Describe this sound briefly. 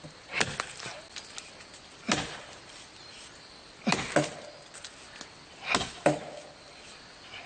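Axe chopping into the trunk of a standing tree.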